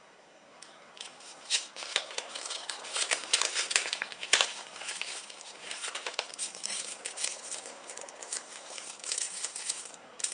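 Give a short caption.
Aluminium foil wrapper on a chocolate bar crinkling and tearing as it is peeled open by hand, in long stretches of dense crackling.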